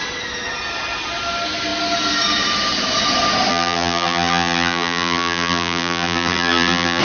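A rubber-tyred Paris Métro line 14 train arriving at the platform, its motors whining in several tones that slide down in pitch as it slows, getting steadily louder as it comes in.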